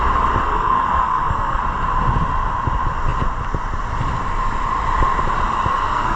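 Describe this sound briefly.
Motorcycle riding along: steady wind rush on the microphone over road and engine noise, with a constant mid-pitched hum and no sharp events.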